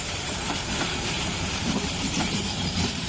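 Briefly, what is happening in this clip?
Heavily loaded metre-gauge freight train of covered wagons rolling slowly past at close range, wheels clattering over the rail joints under a steady rush of rolling noise.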